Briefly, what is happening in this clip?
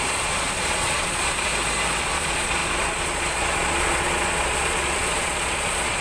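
A 36-inch band sawmill running steadily: an even, unbroken mechanical noise with a constant high whine, its blade sawing through a large mahogany log.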